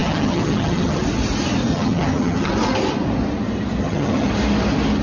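Double-stack intermodal freight train rolling past close by: a steady rumble of steel wheels on rail, with a brief louder clatter about two and a half seconds in.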